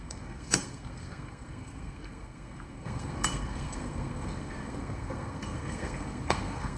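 Metal spoon stirring yogurt in a bowl: mostly near silence, broken by about four sharp clicks of the spoon against the bowl.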